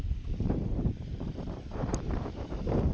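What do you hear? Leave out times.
Wind buffeting the camera microphone in uneven gusts, a loud low rumble.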